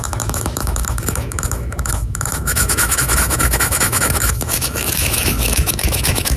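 Fingernails scratching and tapping fast on a small hard wood-and-metal object held right at the microphone, a dense run of scrapes and clicks that gets busier in the second half.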